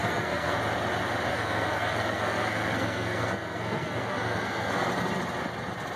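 Golf cart driving along: a steady motor hum with road noise, the hum easing a little about three seconds in.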